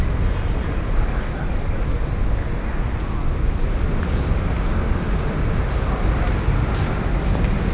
Siping St., Taipei City - soundwalk
Walking on the street, Traffic Sound, Through different shops and homes, Walking in the direction of the East
Please turn up the volume
Binaural recordings, Zoom H4n+ Soundman OKM II